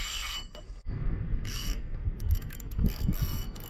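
Spinning fishing reel being worked against a hooked fish: quick mechanical clicks from the reel's drag and gears, over a steady low rumble of wind on the microphone. A brief hiss at the start.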